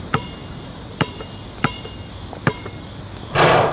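Basketball bouncing four times on a concrete outdoor court, each bounce a sharp smack with a short ring, then near the end a louder brief swish as the ball drops through the hoop's net. Crickets chirp steadily underneath.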